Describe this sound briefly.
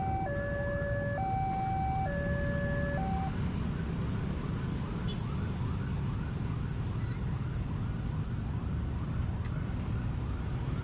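Indonesian railway level-crossing alarm sounding a loud two-tone signal, switching back and forth between a higher and a lower note at an even pace, over the low rumble of the KA Parcel freight train's wagons rolling past.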